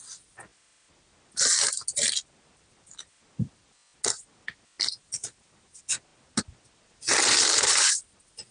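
Wax paper crinkling and crackling as it is handled and pressed down, in short bursts about two seconds in and a longer, louder crackle near the end, with scattered small crackles and taps between.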